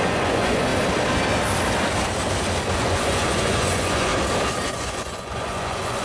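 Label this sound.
freight train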